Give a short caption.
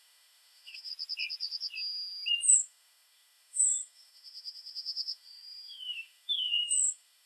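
Meadow birds calling on a silent background.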